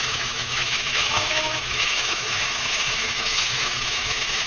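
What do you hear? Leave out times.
Ground meat, diced onions and potatoes frying in oil in a pan, giving a steady sizzle, with a spatula stirring and scraping through the mixture.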